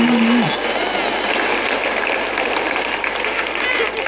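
A woman's held 'oh' fades out in the first second, under audience applause. The scattered claps thin out toward the end.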